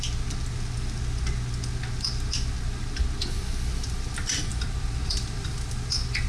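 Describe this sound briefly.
Egg-battered chiles rellenos frying in oil in a skillet: scattered crackles and pops of spattering oil.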